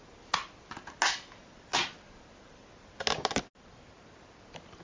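Handling of a plastic Blu-ray case: a few sharp clicks and taps about a second apart, then a quick cluster of clicks a little past three seconds in. Right after the cluster the sound cuts out for an instant, where the video is edited.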